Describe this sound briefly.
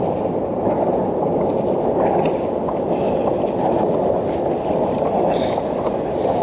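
Steady wash of choppy water around a kayak hull.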